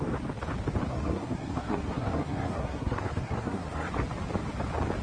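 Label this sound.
wind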